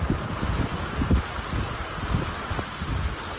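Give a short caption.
Heavy monsoon rain falling steadily onto a lake, a dense even hiss.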